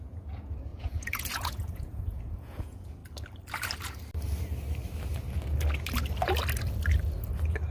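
Water splashing and dripping in short, irregular bursts over a steady low rumble.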